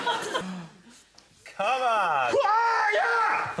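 Studio audience laughter fading out within the first second, then after a short lull a man's long wordless vocal wail that slides down and up in pitch, ending in a shouted "Shit!"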